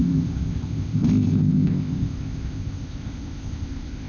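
A steady low rumble, with a sudden muffled thump a little over a second in that is the loudest sound.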